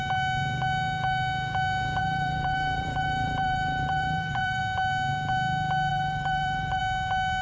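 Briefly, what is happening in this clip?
Railway level-crossing warning bell ringing in a rapid, even repeat of one pitched tone, with road vehicle engines running underneath.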